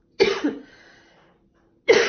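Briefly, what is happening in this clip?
A woman coughing.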